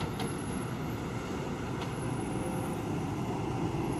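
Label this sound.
truck engine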